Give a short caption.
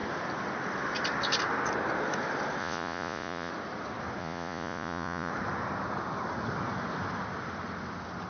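Road traffic passing, swelling and fading in slow waves, over a steady low hum.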